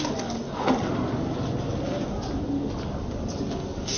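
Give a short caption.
Pigeons cooing faintly in short, low phrases, with scattered light clicks and knocks.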